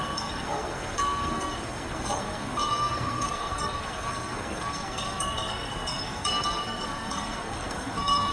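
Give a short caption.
Sheep bells clinking irregularly as the sheep graze and move, each small bell struck again and again with a ringing tone.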